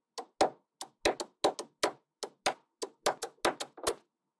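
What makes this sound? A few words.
magnetic balls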